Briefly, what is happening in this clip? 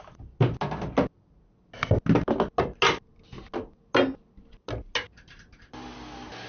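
Cleaning and handling sounds at a desk: a string of sharp clicks and knocks.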